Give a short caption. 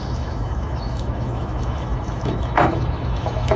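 Fowl calling on and off, with a few sharp clicks or knocks.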